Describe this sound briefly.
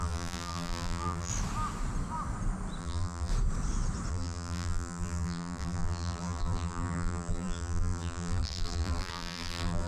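Crows cawing repeatedly in the background, over low rumbling and rubbing noise close to the microphone.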